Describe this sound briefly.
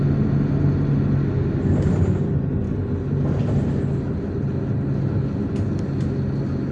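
MAZ-103 city bus heard from inside the cabin while driving: steady diesel engine hum with road noise.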